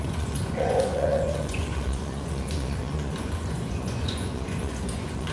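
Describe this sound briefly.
Raindrops dripping into a basement: many scattered drips over a steady low background hiss.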